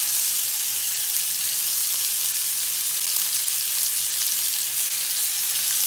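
Seasoned beef chunks sizzling loudly as they sear in a hot skillet; the sizzle swells right at the start as more meat goes into the pan, then holds steady.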